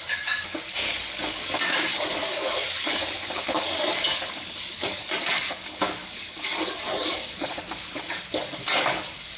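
Perforated steel skimmer ladle stirring and scraping diced carrots, beans and onions around a metal kadai, with sharp clinks of ladle on pan over a light sizzle of the vegetables frying in oil. The stirring stops about a second before the end.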